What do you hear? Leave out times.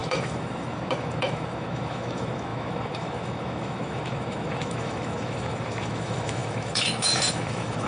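Komatsuna and clam broth in a stainless steel pot on an induction hob, stirred with a wooden spoon, under a low steady bubbling hiss. Light clicks of the spoon and utensils come now and then.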